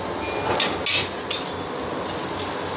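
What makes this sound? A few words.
frying pan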